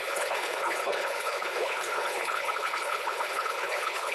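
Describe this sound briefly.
Running water, steady and rushing.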